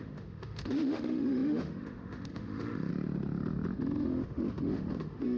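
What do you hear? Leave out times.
Dirt bike engine revving up and falling back again and again as the throttle is worked over rough ground, with scattered knocks and rattles.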